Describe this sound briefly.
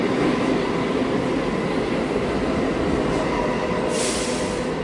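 New York City subway train. It hums with steady tones.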